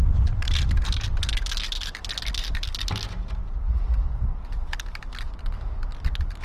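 Aerosol spray paint can being shaken, its mixing ball rattling in quick clicks, densest in the first half, over a low rumble.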